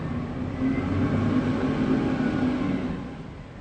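Garbage truck passing, a steady engine drone that fades away near the end.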